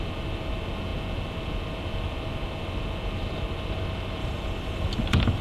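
Steady electrical hum and hiss of the recording setup, with one sharp click a little over five seconds in.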